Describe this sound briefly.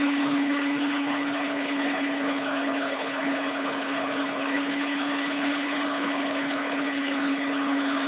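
Electric meat grinder's motor starting up and running with a steady hum as it grinds gooseberries, garlic and hot peppers.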